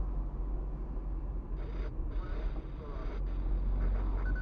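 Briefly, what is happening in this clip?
A car driving in city traffic, heard from inside the cabin: a steady low engine and road rumble, with stretches of louder tyre hiss.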